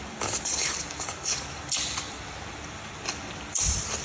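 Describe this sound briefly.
Close-up eating sounds: a person biting and chewing a mouthful of stir-fried greens and fried egg.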